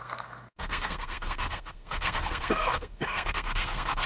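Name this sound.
pencil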